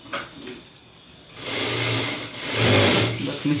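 Orbito industrial single-needle sewing machine running a short burst of stitching through fabric, starting about one and a half seconds in and stopping a little before the end.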